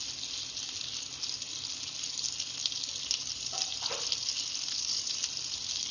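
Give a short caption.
Butter melting and sizzling in a hot nonstick pan: a steady, fine crackle of foaming fat.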